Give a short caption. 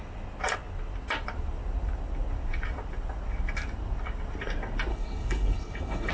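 Scattered small clicks and taps of an Allen key and metal and plastic headset parts being handled at a road bike's head tube.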